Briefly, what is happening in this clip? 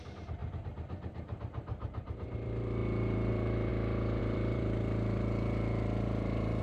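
Outrigger boat's engine running.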